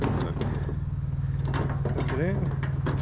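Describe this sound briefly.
Steel tie-down chain clinking and rattling on an aluminum flatbed deck as it is handled with a lever load binder, many sharp clinks and knocks throughout. Under it runs a steady low engine hum.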